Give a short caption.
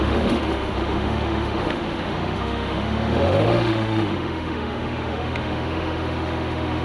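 Honda Pioneer 1000 side-by-side's twin-cylinder engine running as it drives over dirt and gravel, with tyre and road noise underneath.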